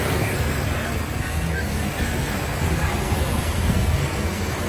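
Lake Michigan waves washing on the beach, with a steady low rumble of wind on the microphone and faint voices of people around.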